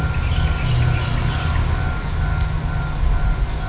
Zuanxiang Rd., 頭城鎮城北里 - Next to the railway
Next to the railway, Birdsong, Very hot weather, Traveling by train